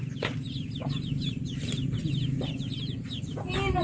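A brood of young birds peeping rapidly in many short, falling chirps, with a mother hen clucking low near the end.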